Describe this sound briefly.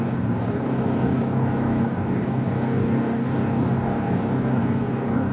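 Steady mechanical hum of a running motor, with faint light ticks scattered through it.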